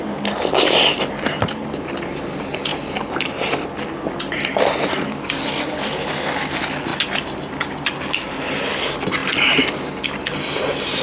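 Close-miked eating sounds: wet chewing and lip smacks, with many short sharp clicks, and fingers mixing rice on steel plates.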